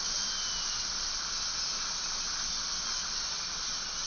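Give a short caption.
High-speed dental handpiece with a bur running against a lower front tooth while it is bevelled for a composite filling: a steady high hiss with a faint whine that shifts in pitch.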